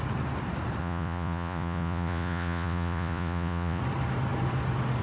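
Steady low engine hum of a vehicle over an even background of traffic noise.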